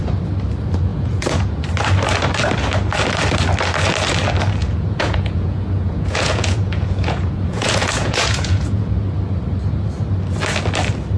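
Rabbits moving about a playpen: scattered bursts of crackling and rustling, in several short clusters, over a steady low hum.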